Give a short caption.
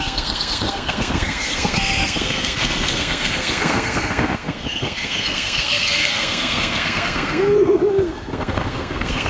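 Electric go-kart driven hard at speed: tyres squeal through the corners over a steady rumble of the wheels on a bumpy concrete floor, with high whining tones that rise and fall.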